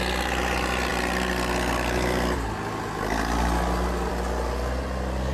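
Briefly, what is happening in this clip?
Farm tractor's diesel engine running steadily as the tractor pulls a loaded trailer past.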